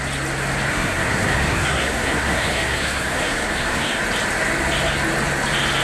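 Water steadily splashing and trickling as it circulates through saltwater aquarium tanks, over a low steady hum from the pumps.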